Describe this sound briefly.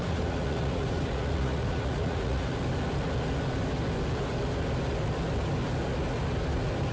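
Steady jet engine and airflow noise inside the cockpit of a C-17 Globemaster III.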